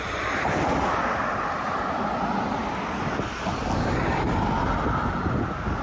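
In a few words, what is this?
wind noise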